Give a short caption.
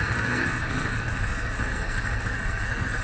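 Off-road vehicle engines (ATV and side-by-side) idling steadily.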